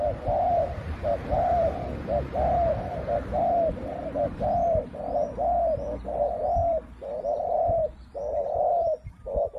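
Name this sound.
dove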